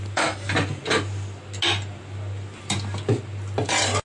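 A metal ladle stirring freshly pressure-cooked kidney beans in an open pressure cooker, knocking and scraping against the pot's side. There are several sharp clinks, the loudest a little under two seconds in, and a short swishing stir near the end.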